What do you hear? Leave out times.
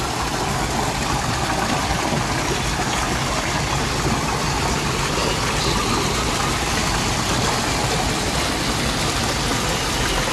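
Water splashing and trickling in the Barcaccia fountain, a steady even wash of sound.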